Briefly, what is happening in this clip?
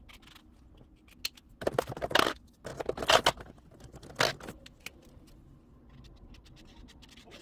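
Pen and marker tips scratching and tapping on journal paper in many short strokes.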